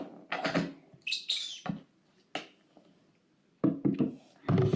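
Plastic hand sanitizer bottle squeezed upside down, gel and air squirting out in several short bursts. Near the end come louder rustles and knocks as a hand handles things close to the microphone.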